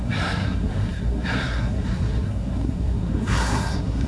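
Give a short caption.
A man breathing hard from exertion while holding a weighted split squat.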